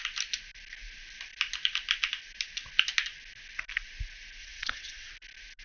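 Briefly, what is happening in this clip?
Typing on a computer keyboard.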